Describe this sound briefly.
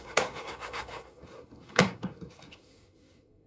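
Kitchen scissors snipping off the fins, tails and heads of small roach (river fish).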